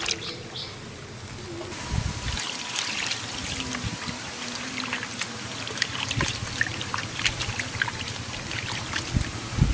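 Gutted climbing perch being washed by hand in water in a clay bowl: water sloshing and trickling, with wet rubbing and many small splashes as the fish are turned and squeezed. A dull thump comes near the end.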